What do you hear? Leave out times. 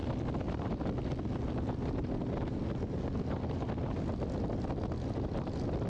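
Cruiser motorcycle engine running steadily at road speed, heard from the rider's seat with wind rush over it.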